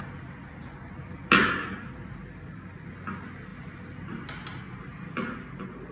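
Hands working on cloth at a wooden table with a tape measure and tailor's chalk: one sharp knock about a second in, then a few softer taps and clicks. A faint steady hum runs underneath.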